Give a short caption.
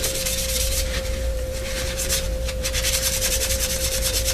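Wadded paper towel buffing graphite powder into the primed surface of a 3D-printed plastic part under firm pressure: a continuous scratchy rubbing that thins briefly between strokes. A thin steady tone hums underneath.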